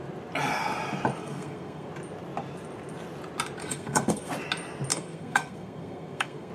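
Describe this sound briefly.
Scattered metal clicks and clinks of hand tools: an adjustable wrench and locking pliers knocking against a brass fitting on a copper pipe nipple as it is tightened and handled, over a steady low background hum.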